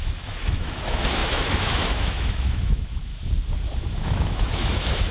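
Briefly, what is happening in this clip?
Wind buffeting the microphone in a constant low rumble, over sea water washing and hissing past a sailboat under way.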